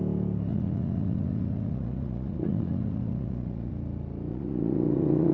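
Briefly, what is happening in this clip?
KTM 1290 Super Adventure S V-twin engine through an aftermarket Wings exhaust, pulling hard under throttle.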